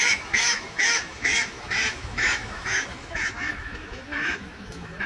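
Mallard quacking: a series of about a dozen loud quacks, roughly two a second, strongest at the start and growing fainter, with one louder quack near the end.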